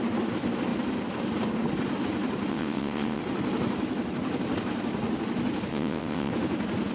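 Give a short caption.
Bamboo train (norry) running steadily along the rails: the drone of its small engine mixed with the rattle of its wheels on the track.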